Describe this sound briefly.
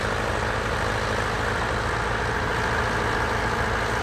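Vintage farm tractor engines running steadily under load while ploughing.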